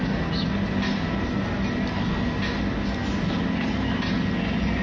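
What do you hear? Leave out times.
A steady low rumble and hum of background noise, with a few faint light clicks.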